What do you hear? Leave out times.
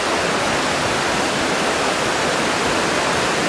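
River rapids rushing over rocks: a steady, unbroken rush of water.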